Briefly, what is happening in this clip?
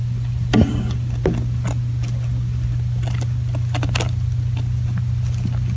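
A dwarf hamster nibbling seeds in paper bedding.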